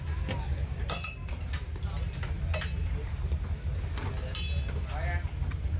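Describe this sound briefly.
Racing harness buckles and straps clicking and clinking as a driver is strapped into a race car seat during a practice driver change, over a steady low rumble.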